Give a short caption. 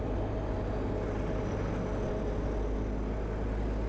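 Dual-sport motorcycle engine running at road speed under heavy wind rush on the microphone.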